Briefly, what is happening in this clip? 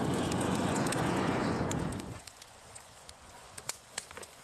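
Air blown through a pocket bellows into a campfire's embers.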